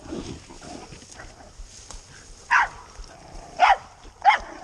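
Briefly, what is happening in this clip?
Pig-hunting dog barking at a boar it is holding at bay.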